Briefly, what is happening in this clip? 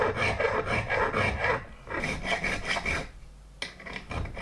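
Hand file rasping back and forth across metal valve-gear lifting links clamped in a bench vice, in quick repeated strokes.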